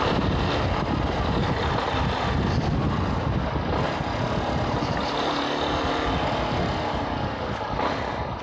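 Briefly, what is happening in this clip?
Yamaha Ténéré 250's single-cylinder four-stroke engine running under throttle on a ride, mixed with a rush of wind noise.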